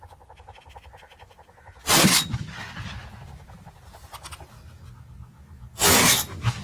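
Two gunshots about four seconds apart, each a sharp blast with a short echoing tail, fired while hunting wild pigeons.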